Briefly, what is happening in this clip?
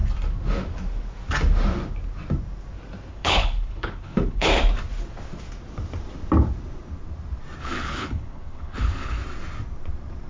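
Workbench handling noises: wood and metal rubbing and scraping as a circular-saw edge guide, steel rule, tape measure and saw are positioned, with irregular knocks and clicks. No saw motor is running.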